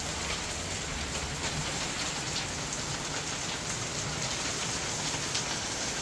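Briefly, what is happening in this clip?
Heavy rain falling steadily, a dense patter of drops striking hard surfaces.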